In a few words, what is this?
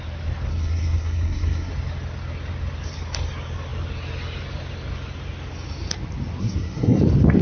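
car engine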